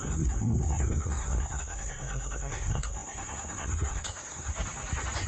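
A dog panting, with a brief low thud about half a second in.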